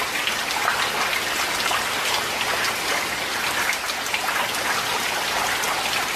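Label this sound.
rain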